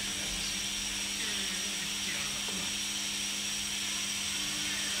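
Steady hiss with a faint low hum underneath, even in level throughout: the background noise of the voice-over recording.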